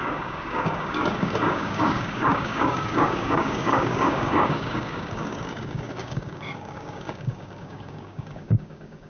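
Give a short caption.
O gauge model crane tank locomotive running off along the track.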